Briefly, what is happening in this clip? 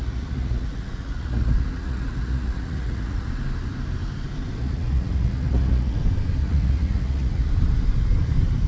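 Car driving at highway speed, heard from inside.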